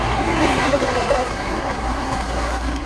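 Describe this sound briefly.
A tractor-trailer passes close by.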